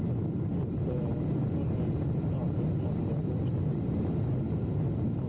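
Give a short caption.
Deep, steady cabin roar inside a Boeing 747-8 on approach with flaps extended: the GEnx engines and the rush of air over the wing, heard from a window seat.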